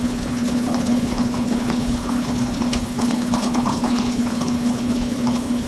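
Small screwdriver driving tiny screws into a drone frame: light, irregular clicks and ticks of metal on metal and carbon fibre, over a steady low hum.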